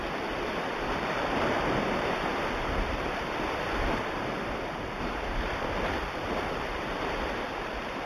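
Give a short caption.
Ocean waves used as a soundtrack.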